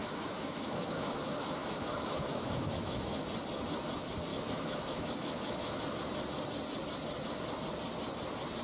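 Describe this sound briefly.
A chorus of cicadas keeps up a steady, high, rapidly pulsing drone, with faint low rumbles swelling now and then underneath.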